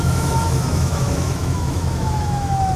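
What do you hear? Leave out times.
A siren wailing.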